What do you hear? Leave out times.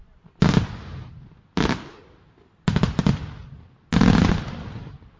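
Senatore Fireworks aerial shells bursting.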